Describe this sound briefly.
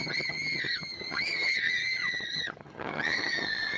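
Roller coaster riders screaming: long, high-pitched held screams, three main ones with short breaks between them, over a steady rush of wind and track noise as the car runs along the track.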